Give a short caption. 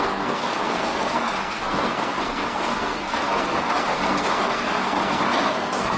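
Heavy rain falling steadily: a dense, even hiss with many close drops ticking through it.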